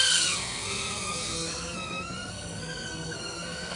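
Tiny 1S brushless micro quadcopter with 0703 motors and 40 mm propellers in flight: a high-pitched motor and propeller whine that wavers up and down with throttle. It is loudest at the start, then drops in pitch and level about half a second in.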